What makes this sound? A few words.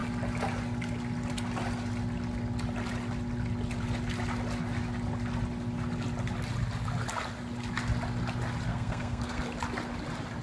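water splashing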